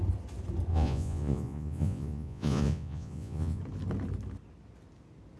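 Wheeled hard-shell suitcase rolling over paving slabs, its wheels knocking and clattering unevenly, with footsteps. The sound stops about four and a half seconds in, leaving near silence.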